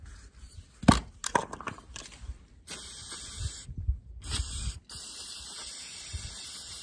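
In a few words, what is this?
spray can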